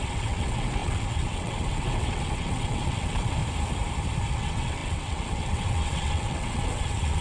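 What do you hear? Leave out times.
Elite ENT wheel's rear freehub buzzing as a steady fast ratchet while the road bike freewheels downhill at about 45 km/h, mixed with heavy wind and tyre noise on rough asphalt.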